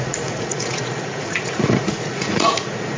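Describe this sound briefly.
Hands rubbing and squeezing raw fish fillets coated in wet seasoning: soft wet squelches and small clicks.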